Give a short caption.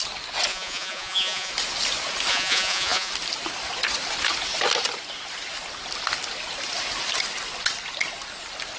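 Knife cutting and splitting a green bamboo stick against a rock: irregular sharp clicks and cracks, over the steady trickle of a shallow stream.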